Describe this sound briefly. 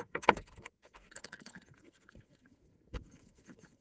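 Small metal headset bearing cups clinking against each other and onto a plastic work tray in a few sharp clicks.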